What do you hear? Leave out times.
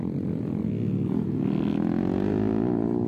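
Underbone racing motorcycles revving hard through a motocross course, several engines overlapping, their pitch rising and falling with each throttle blip and gear change.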